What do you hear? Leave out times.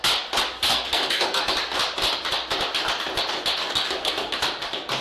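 A small group of people clapping.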